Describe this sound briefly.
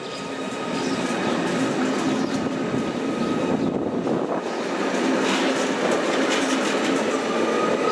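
ZSSK class 671 double-deck electric multiple unit pulling out past the platform.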